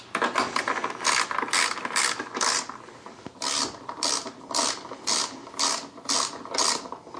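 Socket ratchet on a long extension tightening the battery hold-down bolt, clicking in repeated back-and-forth strokes about two a second, with a brief pause about three seconds in.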